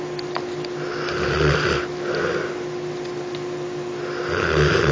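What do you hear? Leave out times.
A sleeping dog snoring.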